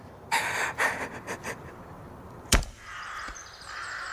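A rushing swish, then nearly three seconds in a single sharp, heavy thud of an executioner's axe striking the block. Birds chirp after it.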